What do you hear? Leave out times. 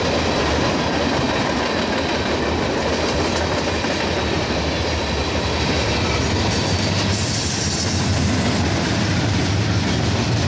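CN freight train's cars (tank cars, coil cars, gondolas) rolling past close by.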